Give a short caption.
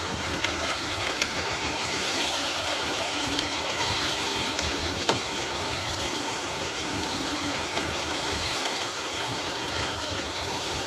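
Vegetables simmering and sizzling in a thin sauce in a nonstick wok, stirred with a plastic spatula that knocks against the pan a few times, over a steady mechanical hum.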